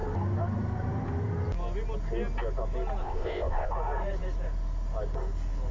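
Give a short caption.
Several men talking and calling out over the steady low drone of a vehicle engine.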